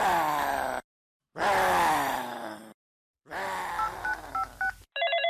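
Three long wordless vocal groans, each falling in pitch, with a few short beeps over the third. Near the end a telephone starts ringing with a rapid trill.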